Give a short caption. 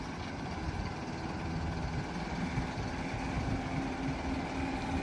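Isuzu ELF/NPR truck's diesel engine running steadily, powering the hydraulics of its straight boom crane as the boom is worked.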